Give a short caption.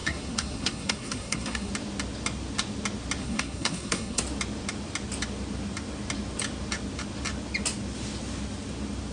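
Steady low room hum with many faint, irregular small clicks and ticks scattered through it, a few a little louder.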